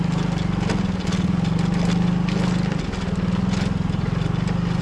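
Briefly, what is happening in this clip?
Small motor scooter's engine running at low riding speed, a steady fast putter that eases and picks up again a few times.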